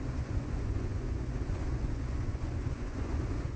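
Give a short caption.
Cessna 152's four-cylinder engine and propeller running steadily, a continuous deep drone heard from inside the aircraft.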